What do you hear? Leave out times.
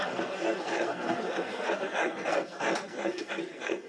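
A roomful of people laughing and chattering at once.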